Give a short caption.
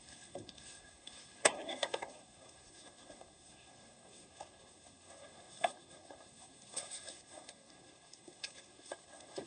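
Spin-on oil filter being turned onto its mount by a gloved hand under a truck engine: scattered light metallic clicks, taps and scrapes.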